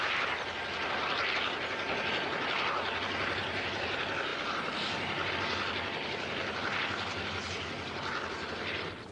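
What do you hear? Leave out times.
Rotary snowplow running, its spinning blade wheel chewing through deep snow and throwing it aside: a steady rushing mechanical noise that swells now and then.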